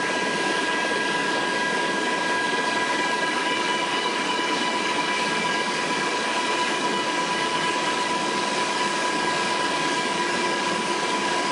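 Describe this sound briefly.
Military helicopter in flight, heard from inside the cabin: a loud, steady rush of engine and rotor noise with a high whine in several steady tones.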